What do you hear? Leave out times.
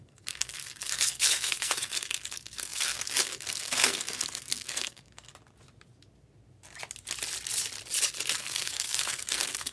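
Foil trading-card pack wrappers being torn open and crinkled by hand, in several long stretches of rustling with short pauses between.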